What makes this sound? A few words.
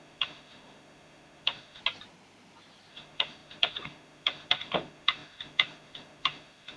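stylus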